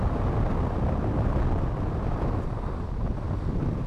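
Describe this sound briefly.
Wind buffeting the camera microphone on a mountain bike riding fast on an asphalt road: a loud, steady low rumble that swells in several stronger gusts.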